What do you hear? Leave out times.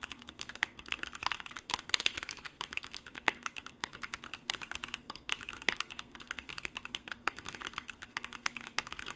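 Continuous fast typing on a CannonKeys Rekt1800 mechanical keyboard with Lilac tactile switches lubed with 205g0 and filmed, on an FR4 plate, with GMK keycaps: a dense, unbroken stream of keystroke clacks.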